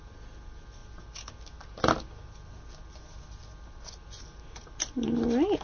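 One sharp snip of small scissors cutting ribbon ends about one and a half seconds in, with a few fainter clicks of the blades before and after, over quiet room tone.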